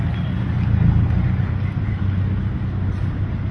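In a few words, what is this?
vehicle engine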